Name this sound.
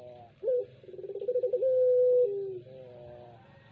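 dove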